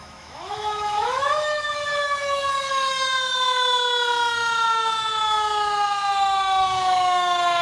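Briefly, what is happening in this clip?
Fire truck air horn and siren.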